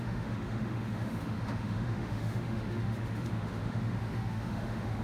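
Steady hum and rushing air of a biosafety cabinet's blower, with a few faint clicks from a plastic vial being handled.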